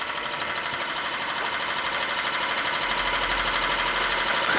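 Court Lodge MK1 model steam engine running fast: a rapid, even chuffing and hissing of exhaust steam from its single brass cylinder, slowly getting a little louder.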